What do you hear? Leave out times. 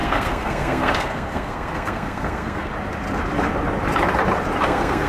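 British Rail Mark 1 passenger coaches rolling past close by: a steady rumble of wheels on the track, with irregular clicks and knocks from the wheels and bogies.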